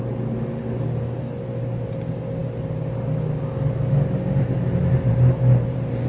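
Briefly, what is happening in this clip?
A steady low machine hum with a faint constant whine above it, softer than the surrounding talk.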